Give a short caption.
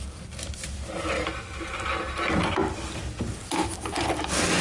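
Handling noises from a 1938 portable wind-up gramophone: a run of knocks and clicks from its case and metal tone arm.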